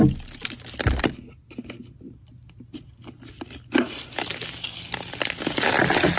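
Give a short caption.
Vacuum cleaner dust bin being emptied: paper scraps and dust pour and rustle out onto cardboard in several bursts, with sharp knocks of the plastic bin and filter as it is tapped and shaken.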